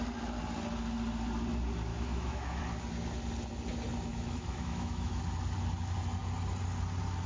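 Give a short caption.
Diesel dump truck engines running as the trucks drive past one after another, a low steady engine drone.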